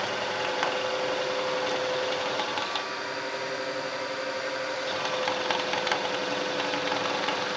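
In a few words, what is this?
milling machine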